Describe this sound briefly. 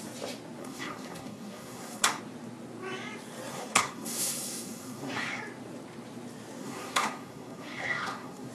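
A scoring tool drawn along the grooves of a paper scoreboard, scoring fold lines into double-sided scrapbook paper in short scratchy strokes. Sharp clicks and taps come as the paper is turned and butted against the board's fence. A few short high squeaks that rise and fall in pitch come in between.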